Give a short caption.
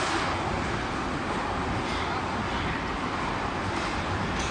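Em-501/Ema-502 metro train pulling out of the station.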